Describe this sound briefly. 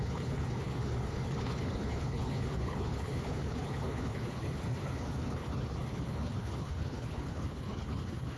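John Deere tractor with a mounted 237 corn picker running steadily while picking corn, its engine drone and the picker's machinery sounding together; the onlooker takes the tractor for a two-cylinder model.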